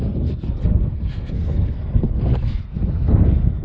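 Wind buffeting the microphone as an uneven low rumble, with some rustling and scuffing from gloved hands working in the soil of a freshly dug hole.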